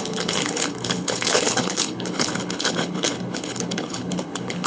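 A small sample packet being crinkled and torn open by hand: a run of quick crackles, the loudest about one and a half seconds in.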